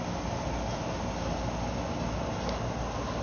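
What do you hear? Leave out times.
Steady, high-pitched trilling of an outdoor insect chorus, unbroken throughout.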